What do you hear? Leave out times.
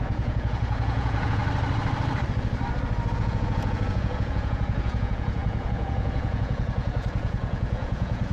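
Royal Enfield Bullet's single-cylinder engine running steadily while the motorcycle is ridden, its exhaust pulsing with a rapid even beat.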